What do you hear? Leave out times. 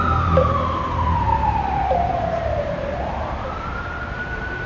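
A siren wailing.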